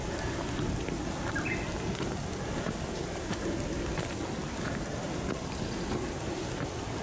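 Footsteps on a wet gravel path at a steady walking pace, about three steps every two seconds, over a steady outdoor hiss. A brief high chirp is heard about one and a half seconds in.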